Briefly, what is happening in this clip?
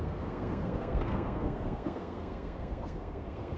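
Sea waves washing in at a jetty, with wind buffeting the microphone.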